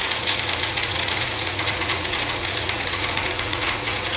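Manual metal arc (stick) welding arc crackling steadily as the electrode lays the first root run along a bevelled V butt joint in steel plate, with a steady low hum underneath.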